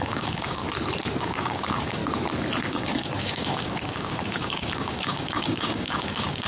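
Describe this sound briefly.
A dog chewing, gnawing and licking a raw veal heart: a steady run of irregular small clicks and smacks of teeth and mouth.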